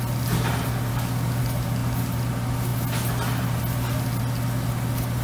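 Steady low background hum, even throughout, with faint soft rustling from yarn being worked on a metal crochet hook.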